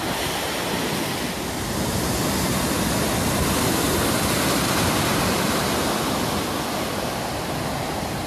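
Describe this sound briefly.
Rough sea surf: waves breaking and washing in foam over a stony shore and against a concrete harbour wall, a continuous rushing noise that swells with each set.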